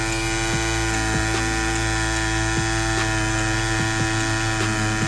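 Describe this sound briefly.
Rhein EM145 wireless rotary pen tattoo machine running with a steady motor hum while its 3-round liner needle works into practice silicone.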